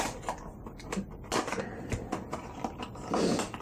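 Cardboard box and packaging being handled as a 1:64 diecast truck is taken out: irregular light clicks, taps and rustles, a little louder about three and a half seconds in.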